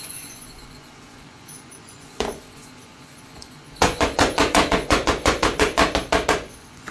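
Small ink pad tapped quickly against a clear stamp mounted in a stamp positioning tool, about six light taps a second for roughly two and a half seconds, starting about three and a half seconds in. A single knock comes a little before.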